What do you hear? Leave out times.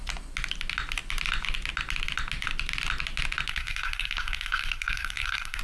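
Fast, continuous typing on a TKD Cycle7 mechanical keyboard built with linear switches, an aluminium plate and plate and case foam: a rapid stream of key clacks, broken by a few brief pauses.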